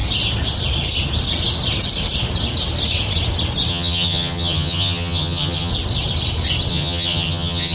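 Birds chirping in a dense, continuous chorus of quick, high calls, over a low steady rumble.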